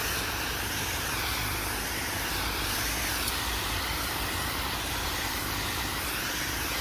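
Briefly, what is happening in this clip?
Garden pressure sprayer wand spraying a fine mist of magnesium sulfate solution: a steady hiss whose tone slowly sways up and down.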